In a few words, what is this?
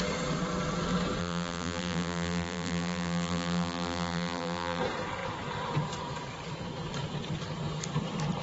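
model train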